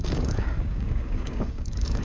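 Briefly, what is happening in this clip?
Dartmoor Primal hardtail mountain bike ridden fast down a dirt singletrack: tyres rumbling over the dirt, wind buffeting the camera microphone, and the bike knocking and rattling over bumps.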